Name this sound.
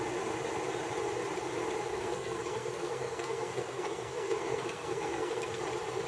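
stand mixer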